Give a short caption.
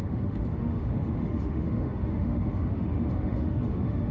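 Cabin noise inside a Boeing 737-800 on the taxiway with its CFM56 engines at idle: a steady rumble and hum.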